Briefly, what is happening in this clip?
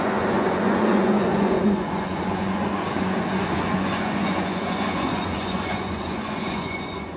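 Tosaden streetcar running along the rails as it approaches and pulls into a stop, its steel wheels giving a thin squeal.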